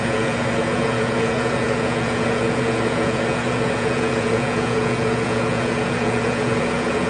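A steady low hum over a background hiss, unchanging throughout, like a running appliance or fan.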